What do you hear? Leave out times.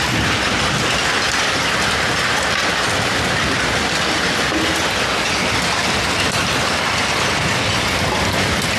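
Heavy rain mixed with hail pelting the ground: a dense, steady hiss dotted with many sharp ticks of stones striking.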